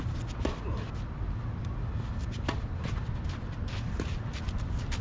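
Tennis racket striking the ball on a serve about a second in, a sharp pop, then a fainter hit from the far end of the court about two seconds later, over a steady low rumble.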